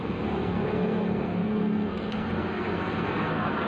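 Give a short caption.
Steady mechanical hum and running noise, growing slightly louder.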